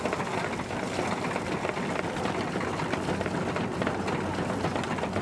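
Horse-powered inclined treadmill driving a small wooden grain separator, running with a steady, dense mechanical rattle and clatter.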